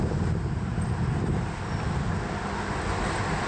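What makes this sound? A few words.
street traffic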